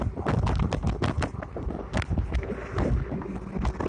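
Wind buffeting the camera's microphone: a heavy low rumble broken by many sharp crackles.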